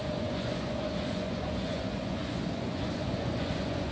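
HSC-1300 slitter rewinder running at speed, about 400 metres per minute, with its servo perforating slit-in unit working the film web: a steady mechanical whir of rollers and web with a steady mid-pitched hum.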